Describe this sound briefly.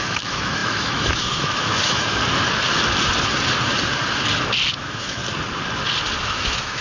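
Skis scraping and hissing over hard-packed piste snow during a downhill run, with irregular bursts as the edges bite in turns.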